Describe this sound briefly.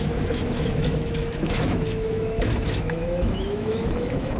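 Garbage truck's engine and hydraulics running during a hopper pack-out, with a whine that wavers up and down in pitch and scattered clicks and rattles over a steady rumble.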